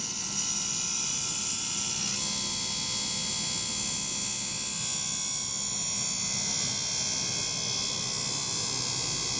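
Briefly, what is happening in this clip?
Small liquid-circulation pump and ultrasonic probe running in a water-filled acrylic tank.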